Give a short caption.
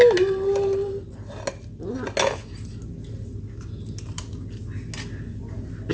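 Cutlery clinking and tapping against plates and bowls during a meal, in scattered short clicks.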